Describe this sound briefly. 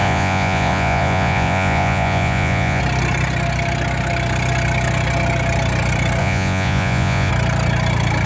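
Antique Case steel-wheeled tractor's engine working under load as it drags a pulling sled.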